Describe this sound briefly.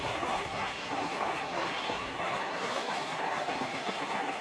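JR Freight EF210 electric locomotive passing close by with a long container freight train.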